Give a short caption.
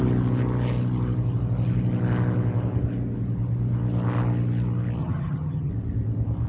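Single-engine piston propeller airplane taking off at full power and climbing away: a loud, steady engine drone with a rasping propeller noise that swells and fades several times as it passes.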